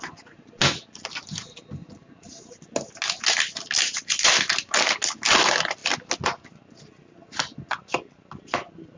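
A hockey card pack's shiny wrapper being torn open and crinkled, densest from about three to six and a half seconds in. A few light clicks and flicks of cards being handled come before and after.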